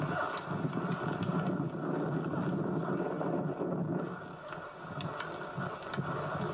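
Steady rushing rumble of wind and movement on a camcorder microphone carried on horseback, with a few faint clicks, heard as muffled playback through a television speaker.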